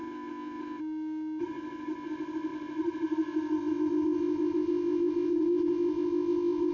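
Triangle-wave output of a Befaco Even analog VCO: a steady tone that glides up about two semitones around three and a half seconds in, then holds at the new pitch. The volt-per-octave scale trimmer is being turned because the oscillator's octave tracking is out of tune.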